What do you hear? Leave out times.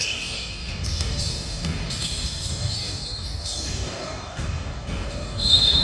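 Basketball game sounds in a gym: sneakers squeaking on the hardwood floor, the ball bouncing, running footsteps and players' voices echoing in the hall.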